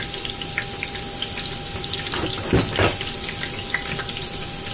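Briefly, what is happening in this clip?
Coated chicken pieces sizzling and crackling as they fry in hot oil in a frying pan.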